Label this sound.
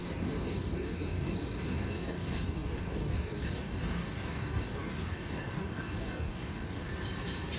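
train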